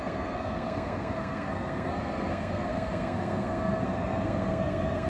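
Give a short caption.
Shaoshan SS8 electric locomotive running light over the station trackwork, its running noise and a steady whine growing steadily louder as it approaches.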